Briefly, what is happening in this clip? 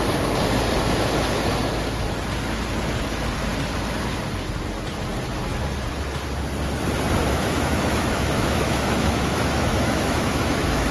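River water rushing through rocky whitewater rapids in a gorge, a steady hiss that swells and eases a few times.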